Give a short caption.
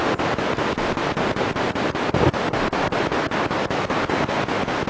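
Spirit box radio rapidly sweeping through FM/AM stations, giving a steady hiss of static chopped into quick, even pulses, with a few brief dips.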